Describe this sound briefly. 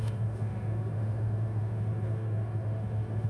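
Steady low mechanical hum, loud and unchanging. Now and then there are faint crinkles and clicks from the paper-foil wrapper of a Cornetto ice cream cone being handled and peeled.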